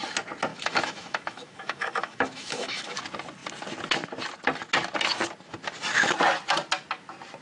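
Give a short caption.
Handling noise from working on an opened portable TV: scattered clicks and taps with rubbing and rustling as the plastic cabinet, chassis and wiring are handled, with a few louder stretches.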